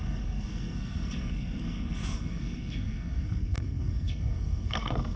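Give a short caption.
Steady low wind rumble on the microphone.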